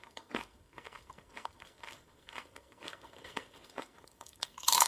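A person chewing crunchy nut-and-rice crackers (Blue Diamond Nut-Thins), faint irregular crunches a few times a second, louder near the end.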